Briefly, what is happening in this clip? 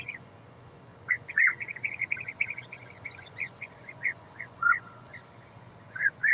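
European bee-eaters calling: short calls repeated in quick bursts of several notes, with brief pauses between bursts.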